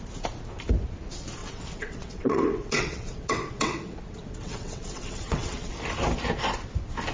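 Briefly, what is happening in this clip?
Metal ice-cream scoop scraping and digging into frozen ice cream in a plastic tub.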